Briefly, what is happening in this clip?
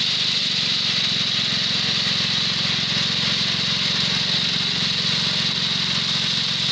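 The 6 HP Tecumseh H-60 single-cylinder engine of a 1967 Wheel Horse Lawn Ranger tractor running steadily, driving a 32-inch snowthrower through about three inches of snow.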